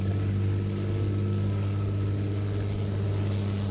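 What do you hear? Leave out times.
MiG-15's jet engine running steadily.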